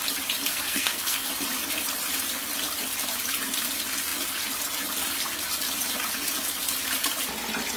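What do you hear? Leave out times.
Water pouring steadily from bamboo spouts and splashing onto a capybara's back and the wet stone floor, a continuous rush.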